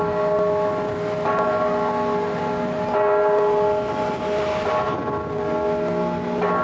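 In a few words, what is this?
church bell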